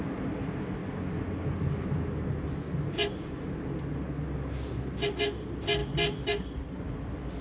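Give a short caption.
Steady road and engine noise of a vehicle driving along a highway.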